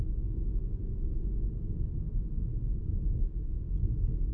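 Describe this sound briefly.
Cabin sound of a 2016 VW Passat B8's 2.0 TSI turbocharged four-cylinder, fitted with a VWR600 intake, driving.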